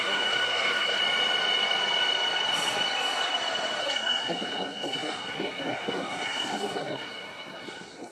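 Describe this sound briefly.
Tokyu 5050 series electric train running into an underground station and braking to a stop, with a loud rumble of wheels on rail.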